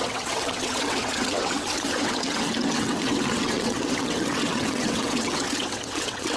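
Two old 12-volt electric trolling motors, a Phantom Bantam and an ElectroPal, running submerged in a barrel of water, their propellers churning and splashing the water steadily. One has just been switched to its high setting.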